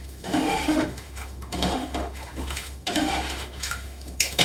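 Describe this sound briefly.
Chicken broth being stirred in an open pressure cooker with a steel ladle.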